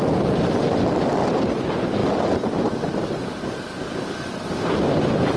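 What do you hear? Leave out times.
A heavy diesel engine running steadily close by, mixed with wind buffeting the microphone.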